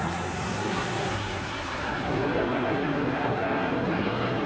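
McDonnell Douglas MD-11 trijet's three turbofan engines at takeoff power as the airliner lifts off and climbs away: a loud, steady jet rumble with a low hum rising in pitch in the first second, swelling louder about two seconds in.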